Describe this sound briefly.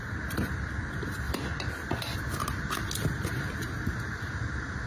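Scattered light clicks and taps of clear acrylic press-on nail boxes being handled.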